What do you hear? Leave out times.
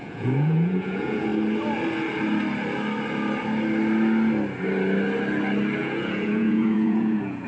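Off-road 4x4 truck engine revving hard under load in a mud pit, the pitch climbing, holding high and dropping back again and again as the driver works the throttle.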